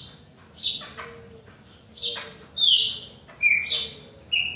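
Chopi blackbird (pássaro-preto) singing: a quick run of loud, clear whistled notes, several of them sliding down in pitch.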